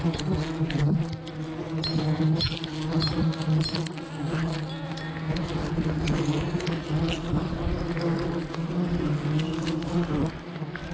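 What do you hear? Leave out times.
A swarm of giant honey bees buzzing in a steady low drone, with frequent light clicks and knocks over it.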